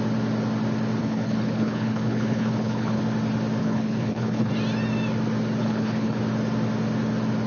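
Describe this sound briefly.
Steady low hum at two fixed pitches.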